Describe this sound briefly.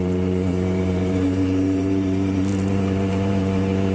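Motorcycle engine running at a steady cruising speed, its pitch holding nearly constant, over a steady hiss of wind.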